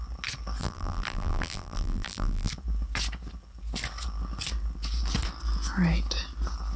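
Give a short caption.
A tarot deck being shuffled by hand.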